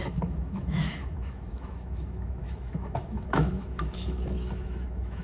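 Plastic clicks and knocks from a hose end being fitted into the intake of a Philips PowerCyclone FC9350 canister vacuum, with the sharpest click about three and a half seconds in, over a low steady hum. The vacuum is not running.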